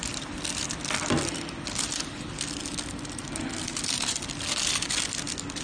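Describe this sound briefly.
Small plastic bag crinkling and little metal inflation adapters clicking together as they are handled.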